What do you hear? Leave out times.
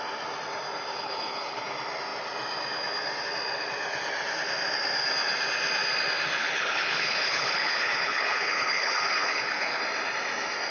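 Model railroad freight cars rolling along the track: a steady rumble of wheels on rail with a thin, steady high whine.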